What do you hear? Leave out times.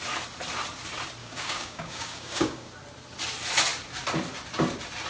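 Kitchen utensils working at a skillet of sautéed chicken filling as it is seasoned with salt and pepper: an irregular series of clicks, knocks and scrapes.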